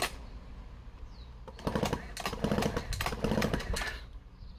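Two-stroke engine of a vintage Echo CS-60S chainsaw being pull-started: about three hard pulls on the recoil starter a couple of seconds in, the engine turning over without catching.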